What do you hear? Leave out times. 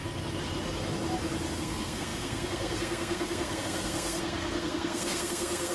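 A motor running steadily, an even low hum that does not change.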